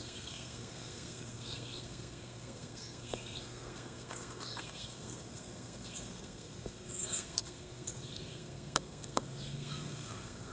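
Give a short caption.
Wild birds chirping and calling in short, scattered notes over a low steady hum.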